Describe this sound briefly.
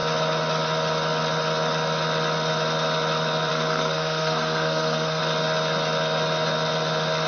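Electric fuel pump running with a steady whine and hiss, fuel spraying as a mist from a pinhole in a rusty steel fuel pipe: the source of the fuel leak.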